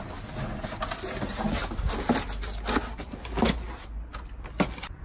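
Hand caulking gun laying a bead of windshield adhesive along the glass edge: a few sharp clicks and knocks from the gun's trigger and plunger, the loudest about three and a half seconds in, over a low steady hum.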